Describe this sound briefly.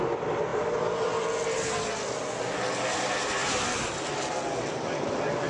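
Race car V8 engines running around the oval.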